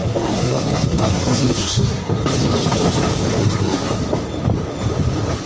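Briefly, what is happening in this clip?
Passenger train coach running at speed, heard from its open doorway: wheels rumbling and clacking over the rails, with a steady rush of running noise.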